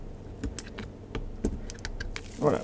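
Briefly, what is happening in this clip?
Small, light metal clicks and taps as screwdrivers lever at the rotator's gear plate and gears.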